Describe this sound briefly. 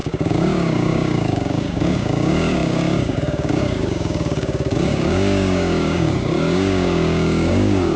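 Dirt bike engine running and revved up and down again and again on a steep, rocky climb.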